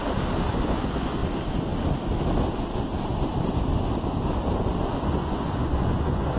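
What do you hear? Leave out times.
Ocean surf: waves breaking and washing up the sand in a loud, constant rush of noise that swells and eases slightly.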